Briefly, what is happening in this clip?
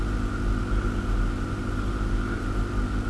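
A steady low hum with a thin steady whine above it: constant room tone with no distinct events.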